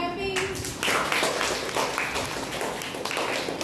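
A classroom of children clapping together, a round of applause that starts about half a second in and lasts roughly three seconds, after a few children's voices.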